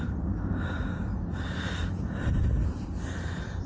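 Heavy rhythmic breathing close to the microphone, about two breaths a second, with one low thump about two and a half seconds in.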